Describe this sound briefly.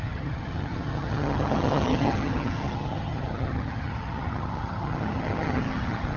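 Road traffic: cars passing close by one after another over a steady low engine rumble, each one swelling up and fading away.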